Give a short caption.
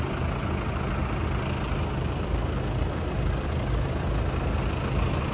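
Several diesel tractor engines idling steadily together, a continuous low rumble.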